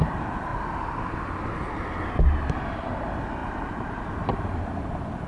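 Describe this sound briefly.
Road traffic at an intersection: a vehicle passes.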